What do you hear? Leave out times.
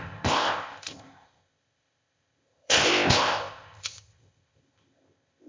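Smith & Wesson Model 10 .38 Special revolver being fired: sharp, loud shots in quick pairs and triplets.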